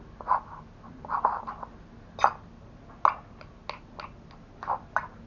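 Metal fork mashing potatoes in a ceramic plate: irregular clinks and scrapes of the fork against the plate with soft squishes of potato, about two a second.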